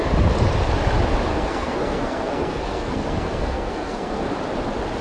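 Fast river water rushing over rapids, a steady noise, with strong wind gusting on the microphone.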